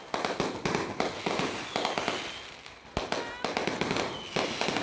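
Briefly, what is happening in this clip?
Fireworks display: a fast, unbroken string of bangs and crackling pops from aerial shells bursting overhead.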